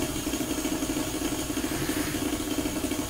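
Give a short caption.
Fidget spinner's ball bearing whirring steadily as the spinner runs on, spinning flat on a wooden tabletop.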